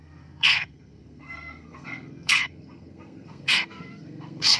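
Long-tailed shrike (pentet) giving four loud, harsh scolding calls about a second apart, an agitated response to a finger held at its cage.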